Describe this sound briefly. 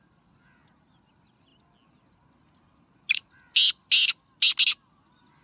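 Black francolin calling.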